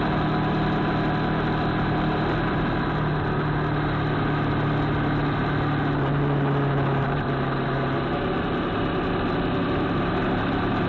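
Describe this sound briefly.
CFMoto 650MT parallel-twin motorcycle engine running at road speed, heard from a camera mounted on the bike, under a steady rush of wind and road noise.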